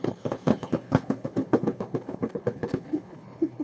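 Small hand patting and drumming rapidly on the metal lid of a cookie tin, several irregular taps a second, stopping about three seconds in.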